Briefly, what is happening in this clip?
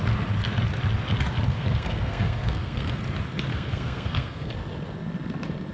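OO gauge model train running along the track, heard close up from a camera riding on the train: a steady rumble of wheels and motor with fine clicking over the rails.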